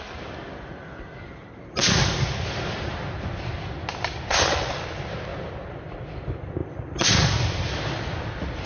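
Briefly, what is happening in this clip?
Aerial firework shells bursting one after another.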